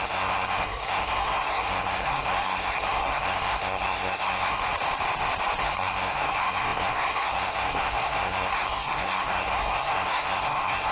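Steady static hiss, an even noise with no distinct event standing out.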